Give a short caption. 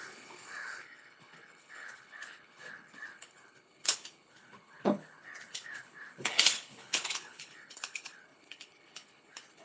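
Plastic modular switch parts and plate handled with a screwdriver: scattered clicks and knocks.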